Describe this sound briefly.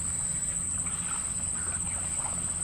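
Steady high-pitched insect drone from the surrounding field, with a low steady hum underneath and faint scattered short calls.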